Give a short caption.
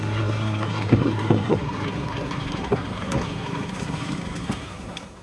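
Land Rover Series four-wheel drive running on a dirt track, its engine hum growing louder as it approaches.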